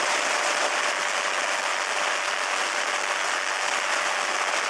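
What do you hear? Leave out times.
Lava fountains erupting, a recorded eruption sound dubbed onto silent film: a loud, steady, dense rushing noise.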